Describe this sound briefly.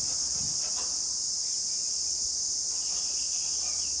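Steady, high-pitched chirring of an insect chorus, with a faint low hum underneath.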